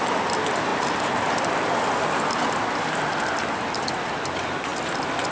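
Footsteps of several people walking on a paved sidewalk, light irregular scuffs and taps over a steady hiss of road traffic.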